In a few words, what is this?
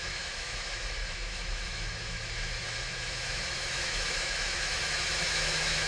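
car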